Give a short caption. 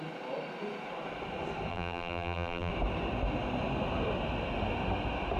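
Gauge 0 model train rolling along the track, heard from a wagon riding in the train.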